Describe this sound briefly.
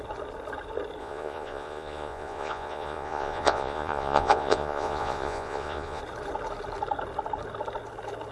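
Rattle and rumble of a mounted camera jolting along a bumpy dirt trail, with wind and ground noise.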